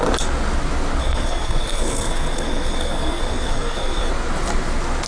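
A person chewing a mouthful of pizza close to the microphone, with a few sharp wet mouth clicks, over a steady low hum.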